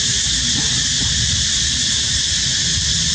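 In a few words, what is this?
insects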